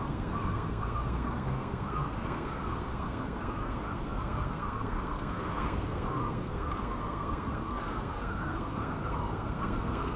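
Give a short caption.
A large flock of geese honking, many faint calls overlapping into a continuous chatter, over a low rumble.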